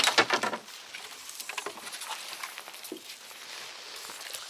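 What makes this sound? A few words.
boat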